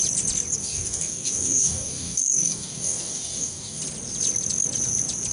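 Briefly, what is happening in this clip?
Steady chorus of insects, a continuous high-pitched trill, with a few soft low thumps scattered through it.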